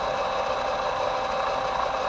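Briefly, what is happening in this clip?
Electric motor and gear train of a WPL B-1 1/16-scale RC military rock crawler truck whining steadily as it drives slowly, heard close up from a camera mounted on the truck.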